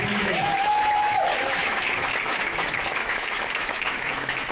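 Audience applauding steadily, beginning to die down near the end, with a single long held note rising above the clapping about half a second in.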